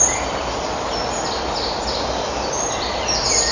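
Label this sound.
birdsong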